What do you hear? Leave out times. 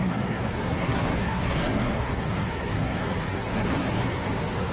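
Interior sound of a moving bus: the engine's steady hum and tyre and road noise, with a few brief rattles from the cabin.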